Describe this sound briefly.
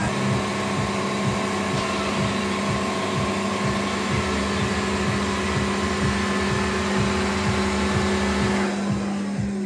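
Electromagnetic ballasts of vintage SCAE pedestrian traffic-light lanterns humming on mains power while the lamps are lit.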